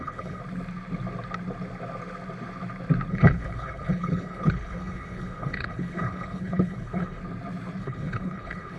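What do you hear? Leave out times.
A 420 sailing dinghy driving through choppy sea.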